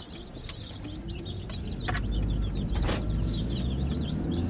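Baby chicks peeping nonstop, a dense run of short high peeps over the low hum of road noise inside a moving car. A few brief clicks sound early on and about midway.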